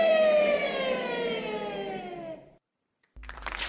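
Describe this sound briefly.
Bulgarian women's folk choir holding its final chord, the voices sliding down together in pitch and fading out. After a brief silence, applause starts and swells.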